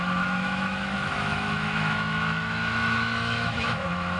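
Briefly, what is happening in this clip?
Caterham Seven race car's engine heard from its open cockpit, running hard through a lap, its pitch repeatedly falling on braking and climbing again under acceleration.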